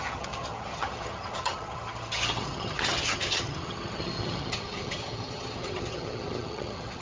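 Knife and fork clinking and scraping against a plate: a few scattered clicks, then a cluster of louder scrapes about two and a half seconds in, over a steady low hum.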